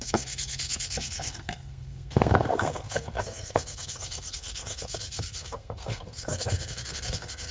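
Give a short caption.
Rust being scrubbed and sanded off an old Randall Made fixed-blade knife: a steady, rapid, scratchy rubbing with a few short breaks.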